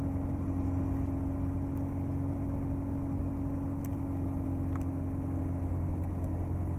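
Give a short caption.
Just Aircraft Highlander's propeller engine running steadily at low taxi power as the plane rolls onto the runway, heard from inside the cabin. It is an even, unchanging drone.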